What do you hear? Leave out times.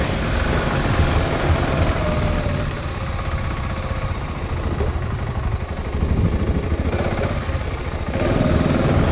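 Wind buffeting the microphone and the rumble of tyres over the ground while riding a bicycle, a steady loud rushing with a deep low rumble.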